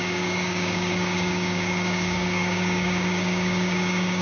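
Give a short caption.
Electric mixer grinder with a stainless-steel jar running steadily, grinding small onions, grated coconut and garlic into a coarse wet paste: a constant motor hum with a high whine over it.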